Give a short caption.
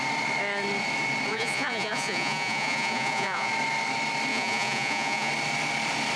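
Ninja Creami ice cream maker running, its blade spinning down through the frozen pint: a loud, steady whir with a high whine.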